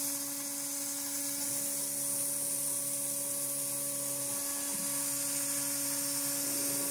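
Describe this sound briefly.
CNC router spindle milling slots into a plastic sheet: a steady machine whine over a high hiss.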